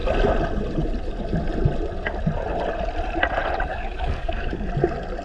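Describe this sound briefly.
Moving water gurgling.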